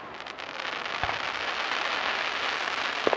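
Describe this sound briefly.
Aerial firework shells bursting outdoors.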